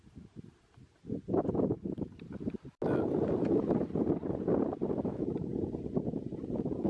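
Wind buffeting the camera microphone: uneven gusts at first, then a brief dropout about two and a half seconds in, after which it is a loud, steady, fluttering low rumble.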